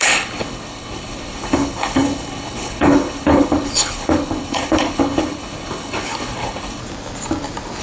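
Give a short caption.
Scattered light clicks and knocks of a DJI Matrice 600's spring-assisted landing gear being moved by hand.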